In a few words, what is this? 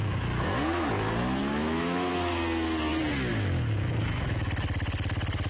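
motorcycle engine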